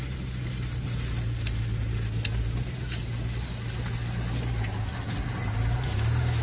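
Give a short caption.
Inside a moving car: a steady low engine and road drone.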